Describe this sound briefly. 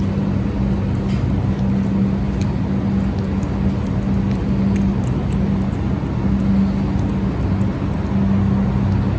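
A steady low hum, with faint soft clicks of a cat licking paste from a squeeze-tube treat.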